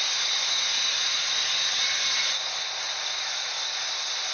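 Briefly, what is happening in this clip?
Sawmill band saw cutting lengthwise through a log: a loud, steady high-pitched whine over rushing noise.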